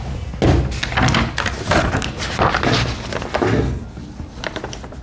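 A sharp knock about half a second in, then about three seconds of irregular rustling and clicking as a sheet of paper notes is picked up and handled; only a few faint ticks near the end.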